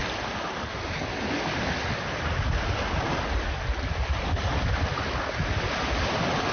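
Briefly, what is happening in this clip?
Wind buffeting the microphone in uneven gusts over small lake waves lapping and washing onto the shore.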